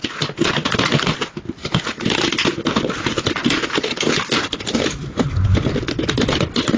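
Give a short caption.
Rapid, irregular clicking and scraping of metal being worked by hand, knocking burrs off the slots of the masonry saw's metal parts.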